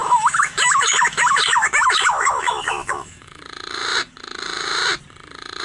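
Green pigeon (punai) calls used as a lure sound. A fast run of whistled notes slides up and down, then about three seconds in the calls turn to rougher, raspy phrases that swell and cut off sharply.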